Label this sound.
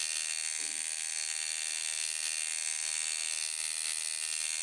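tattoo machine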